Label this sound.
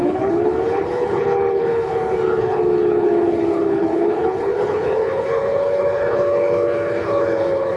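civil defense siren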